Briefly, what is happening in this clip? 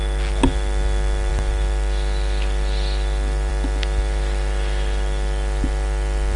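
Steady electrical mains hum with a stack of even overtones, picked up by the recording chain.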